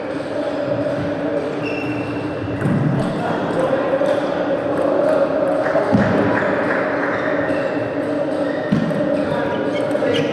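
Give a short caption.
A few isolated sharp knocks of a table tennis ball on table and paddle, over a steady hum and murmuring voices in a large hall.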